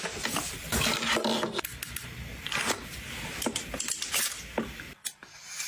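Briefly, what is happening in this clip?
Rustling and scraping of a fabric pouch and a plastic case being handled while a portable garment steamer is unpacked, with many small clicks and scuffs.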